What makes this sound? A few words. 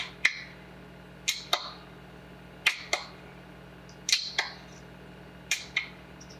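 hand claps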